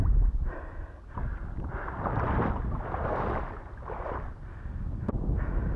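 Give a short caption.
Water swishing and sloshing in irregular surges as someone moves through marsh water, over a low wind rumble on the microphone.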